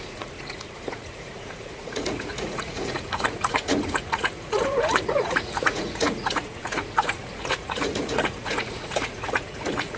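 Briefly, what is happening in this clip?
A golden retriever lapping water from a small tub.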